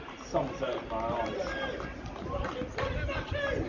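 Indistinct voices of people talking, the words not clear enough to make out.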